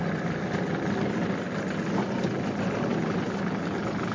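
Outboard motor running steadily at low speed, an even low hum.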